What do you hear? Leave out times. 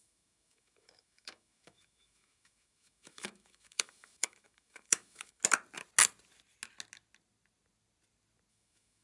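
Small plastic containers, caps and packaging being handled and opened by hand.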